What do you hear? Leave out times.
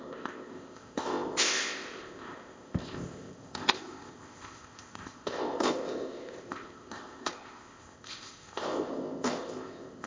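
Tennis rally.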